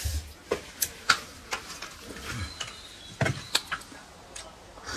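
Scattered light clicks and knocks of small objects being handled, about ten of them at uneven intervals.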